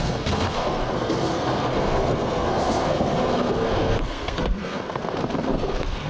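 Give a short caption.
Skateboard wheels rolling on a smooth mall floor.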